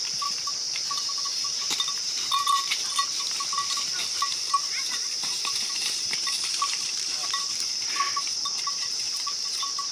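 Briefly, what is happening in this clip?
Outdoor insect ambience.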